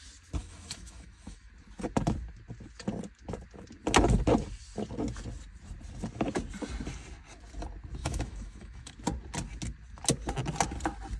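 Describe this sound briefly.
Irregular clicks, knocks and rattles of hands working on the gear-change cables and plastic trim under a van's dashboard.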